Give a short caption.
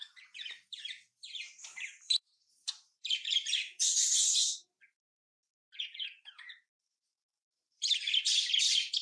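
Origami paper crinkling and rustling in short, irregular bursts as it is folded and creased by hand, with a few louder crackles.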